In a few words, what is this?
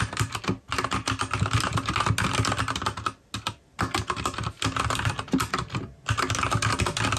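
mechanical keyboard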